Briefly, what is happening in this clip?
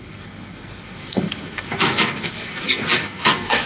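A door being worked.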